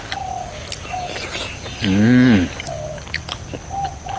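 People eating by hand, with mouth smacks and clicks as they chew and lick their fingers, and a short hummed vocal sound about two seconds in that rises and falls in pitch. A bird calls in the background with short repeated notes.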